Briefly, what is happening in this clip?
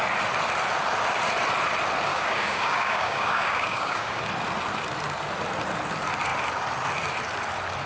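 Hornby OO-gauge model train, the Duchess of Montrose locomotive with fourteen coaches, running along the track.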